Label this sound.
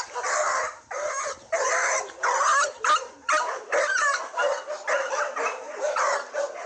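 dog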